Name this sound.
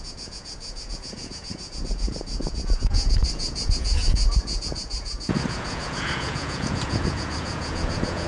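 insects, tortoise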